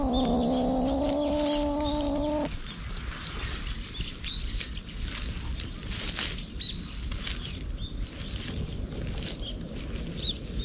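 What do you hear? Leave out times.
Crackling and rustling of dry grass and fur as a hand strokes a cat.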